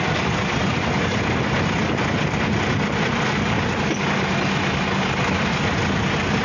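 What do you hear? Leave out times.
Sonalika DI-50 RX tractor's diesel engine running steadily under way, heard from the driver's seat.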